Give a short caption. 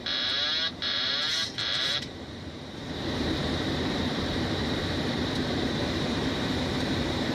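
Steady flight-deck noise of a Boeing 737 on approach: loud airflow and engine/air-conditioning noise with a constant hum and a steady high tone.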